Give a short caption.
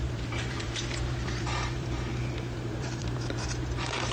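Hands handling a rigid clear plastic trading-card holder: scattered light clicks and brief plastic rustles, over a steady low hum.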